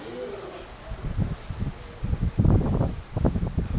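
Footsteps and shuffling on a tiled floor: an irregular run of dull thumps starting about a second in, loudest a little past the middle.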